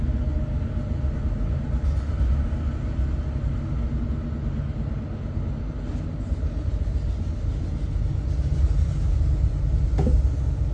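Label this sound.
rumble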